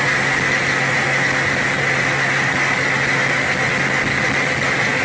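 Express bus running at highway speed with a steady, jet-like whine over a low engine hum, heard from a car close behind it, along with road noise.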